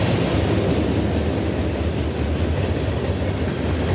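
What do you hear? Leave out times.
Freight cars of a Union Pacific mixed freight train rolling past on the near track: a steady, loud rumble with wheels clacking over the rail joints.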